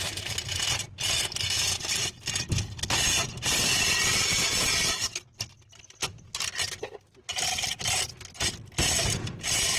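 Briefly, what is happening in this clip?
Manual chain hoist being worked by its hand chain under a truck transmission: steel chain rattling through the block and the ratchet pawl clicking, in runs with short pauses.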